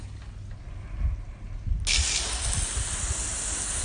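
Water from a hose spray nozzle hissing onto a wooden deck: it starts suddenly about two seconds in and then runs steadily.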